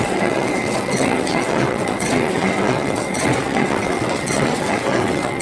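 Chain-making machine running: a rapid, steady metallic clatter of many small knocks as its tooling bends wire into links, with a faint steady whine.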